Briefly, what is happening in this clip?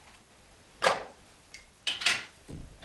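Scattered knocks and clicks of plastic toy containers and toys being handled on a countertop, a few at a time.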